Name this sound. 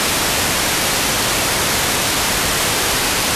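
radio static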